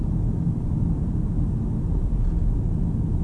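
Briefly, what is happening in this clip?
Cabin sound of a 2019 Toyota Camry 2.5 hybrid (2.5-litre four-cylinder petrol with electric drive) on the move: a steady low road and drivetrain rumble.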